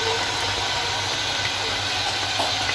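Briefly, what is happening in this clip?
Bok choy stir-frying in a pot: a steady sizzle.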